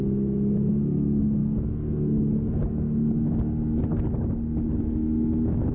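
Bass boat outboard motor running steadily underway, with a slight dip in pitch and level about one and a half seconds in and a few short knocks over the engine note after that. The sound cuts off suddenly near the end.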